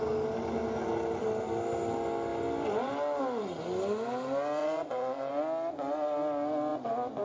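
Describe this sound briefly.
Superbike engines at a drag strip.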